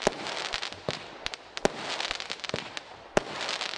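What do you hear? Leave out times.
Black Cat 'Explosions On Jupiter' firework cake firing a continuous barrage.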